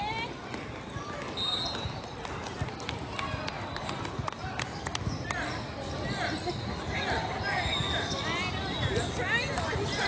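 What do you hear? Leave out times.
Basketball bouncing on an indoor court during a youth game, with short high squeaks and indistinct voices and shouts from players and spectators.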